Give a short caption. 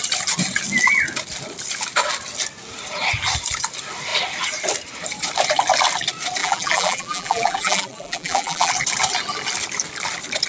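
Hands squelching and squeezing wet sand-cement mud in a shallow pool of water, with irregular wet slaps and splashes.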